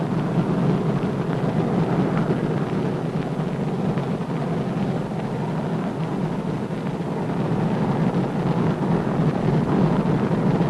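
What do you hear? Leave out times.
Steady drone of the Boeing B-29 Superfortress's four radial piston engines in flight.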